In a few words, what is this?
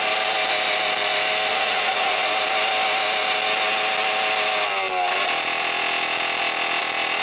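motorcycle engine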